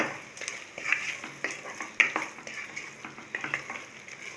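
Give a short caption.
A spoon scraping and knocking against the inside of a pressure cooker as chicken pieces in curd and masala are stirred, over a steady sizzle of the food frying in the pot.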